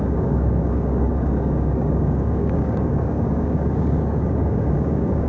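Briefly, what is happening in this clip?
Steady jet airliner cabin noise: engines and rushing air heard from inside the passenger cabin, mostly low and even.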